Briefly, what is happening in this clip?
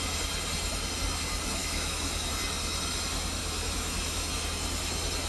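Fast-flowing river running over rapids: a loud, steady rush of water.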